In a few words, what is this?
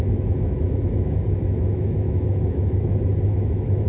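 car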